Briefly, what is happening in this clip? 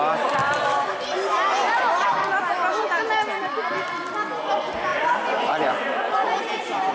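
Chatter of many voices talking and calling over one another, with no single voice standing out, in a large indoor sports hall.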